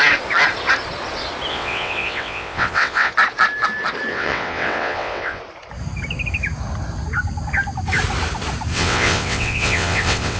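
Ducks quacking: several loud separate quacks at the start, then a quick run of quacks about two and a half seconds in.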